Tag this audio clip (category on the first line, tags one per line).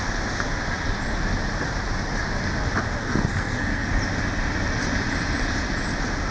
Soundscapes > Nature
alice-holt-forest
natural-soundscape
sound-installation